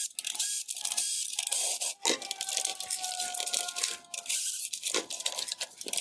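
Cordless drill/driver backing T20 screws out of a plastic headlight housing, its motor whining in a steady, slightly falling tone for about two seconds midway. Clicks and rattles of small parts being handled run throughout.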